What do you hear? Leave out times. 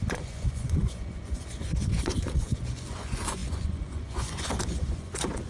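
Handling noise of disassembled crankcase breather parts: irregular clicks, knocks and scrapes of hard plastic and metal pieces being picked up and set down, over a low rumble.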